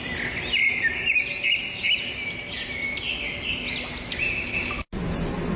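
Birds chirping in quick, repeated calls that sweep up and down in pitch, cutting off suddenly about four and a half seconds in.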